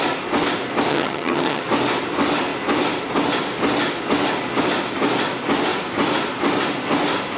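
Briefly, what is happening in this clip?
Aluminium foil lid making machine running.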